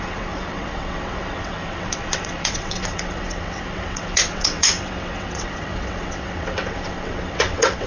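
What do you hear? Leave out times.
Handling noise from assembling a plastic mini exercise bike on a wooden table: scattered sharp clicks and knocks as parts are fitted.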